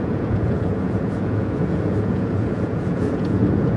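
A car driving up with its engine running, a steady low rumble of engine and tyre noise.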